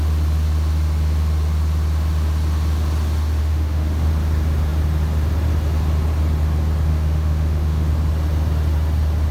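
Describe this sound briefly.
Steady drone of a small propeller plane's engine and propeller, heard from inside the cabin.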